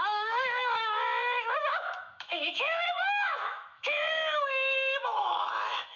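A person's voice giving three long, high-pitched hollered calls, each held for a second or more; the first wavers and falls, the last is held level.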